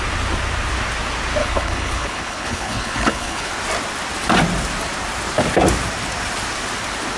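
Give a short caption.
A metal roasting tray dragged out across the floor of a clay oven.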